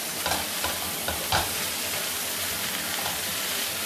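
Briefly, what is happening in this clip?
Green vegetable stalks sizzling steadily as they stir-fry in hot oil with garlic and dried anchovies in a nonstick frying pan. A few short knocks of the stirring stand out.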